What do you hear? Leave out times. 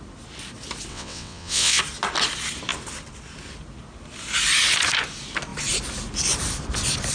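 Paper rustling as the pages of a paperback question book and a loose answer sheet are handled and turned, with scratchy pen strokes ticking off answers on the pages. The sounds come in irregular short bursts.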